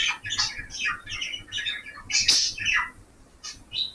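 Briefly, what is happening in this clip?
Budgerigar warbling and chattering: a continuous run of quick chirps and squeaky notes, broken by several short, sharp squawks.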